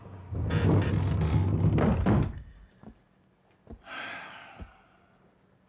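A door being opened: a rattling noise lasting about two seconds that ends in two thuds. A couple of seconds later comes a brief high swish.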